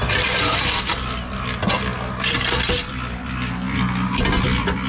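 Concrete mixer running with a steady hum, with several short bursts of scraping as wet concrete is worked.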